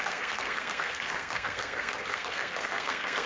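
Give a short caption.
Hall audience applauding.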